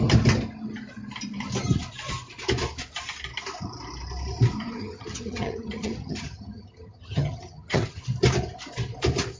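Irregular knocks, clunks and rattles inside a Deutz tractor's cab as it moves, over a low diesel engine hum.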